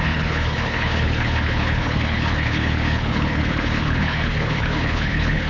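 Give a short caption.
Kubota B7200 compact tractor's three-cylinder diesel engine running steadily at a constant speed.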